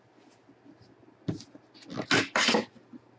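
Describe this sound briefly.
Cardboard and paper handling as a trading-card box is slid out of its sleeve and its lid opened. The sound comes as intermittent rustles and scrapes with short gaps between them.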